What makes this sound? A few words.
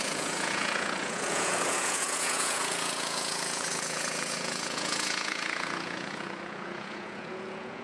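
go-kart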